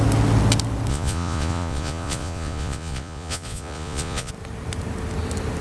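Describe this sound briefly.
Split softwood kindling crackling and snapping with sharp scattered pops as it catches in a mesh fire stand.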